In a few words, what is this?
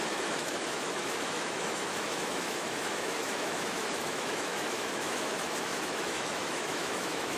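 rain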